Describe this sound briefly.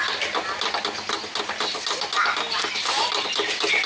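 Rapid, irregular light clicks and taps from a car's rear stabilizer link being knocked and shaken: the 'tek tek' rattle of a worn link, taken as the source of the clunking from the rear of the car on rough roads.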